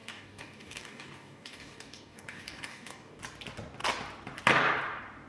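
Candy wrapper crinkling and clicking as hands work at a tightly sealed package, then torn open with two rips about three and a half and four and a half seconds in, the second the loudest, fading over about a second.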